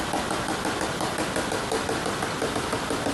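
Stylus tapping on a tablet screen: a quick, even run of light ticks, about six a second, as the dots of a scatter plot are drawn one by one.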